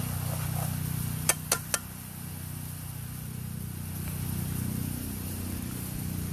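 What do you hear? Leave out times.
Kho quẹt (fish sauce, sugar and oil) simmering and sizzling in an aluminium wok over a wood fire, with a steady hiss and a few sharp pops and clicks.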